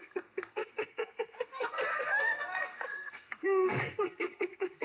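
A teenage boy's staged, theatrical laugh, short "ha-ha" pulses about four or five a second from a single voice. It pauses briefly, then starts again with a louder, longer burst about four seconds in, as part of a dramatic monologue.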